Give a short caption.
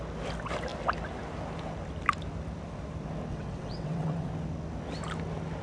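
Lake water sloshing and splashing around a carp being released from a wet sling by hand, with a few short sharp splashes.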